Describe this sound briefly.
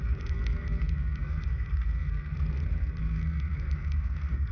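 Car driving along a dirt road: a steady low rumble of engine and tyres.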